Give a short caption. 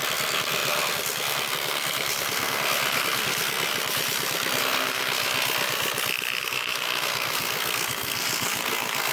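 An angle grinder with a sanding disc whines against a wooden board, its pitch wavering as it is pressed into the wood.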